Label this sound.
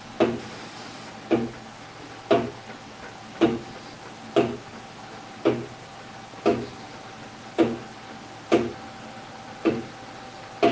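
wooden clock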